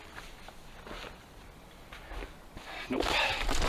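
Soft footsteps of a hiker on a dirt and rock trail, with one louder, brief noisy sound about three seconds in.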